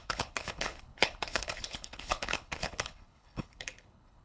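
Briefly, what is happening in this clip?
Tarot cards shuffled by hand.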